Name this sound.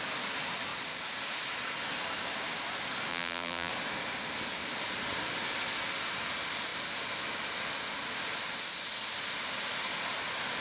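jet engine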